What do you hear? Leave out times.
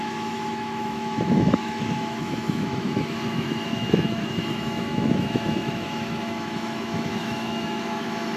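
Single-drum smooth-drum roller compacting a dirt road, its diesel engine running steadily with a steady whine, growing louder as the machine comes closer. A few short knocks sound along the way.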